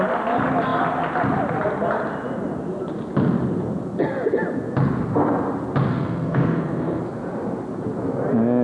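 A basketball bounced on a hardwood gym floor, about five separate thuds echoing in the gym, as a player dribbles at the free-throw line before shooting. Voices chatter at the start, and a single voice holds a long call near the end.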